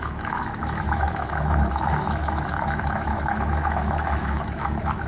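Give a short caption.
Electric overhead lab stirrer running, its spinning shaft churning polyurethane foam mix in a small cup: a steady hum with a wet, swishing churn.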